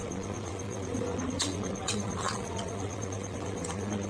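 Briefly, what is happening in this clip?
Close-miked eating sounds of fatty pork and rice eaten by hand: wet chewing, lip-smacking and sharp mouth clicks, coming irregularly throughout, over a steady low hum.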